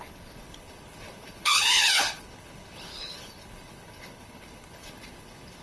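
African grey parrot gives one loud, harsh call about two seconds in, lasting about half a second and dropping in pitch as it ends, followed a second later by a softer whistled chirp.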